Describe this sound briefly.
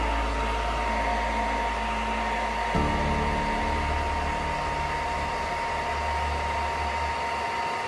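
Hair dryer blowing steadily: rushing air with a constant tone.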